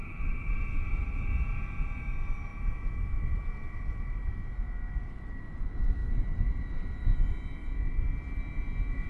Townparks, Co. Leitrim, Ireland - The Sunken Hum Broadcast 357 - Aeolian Wind Harps In Carrick On Shannon Part 3 - 23 December 2013
One of my favorite sounds, one more time.....the wind harps of Carrick on Shannon.